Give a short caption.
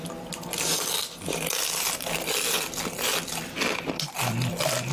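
Close-miked chewing of battered fried pork tangsuyuk in soy sauce. Soft wet mouth sounds give way to crunching.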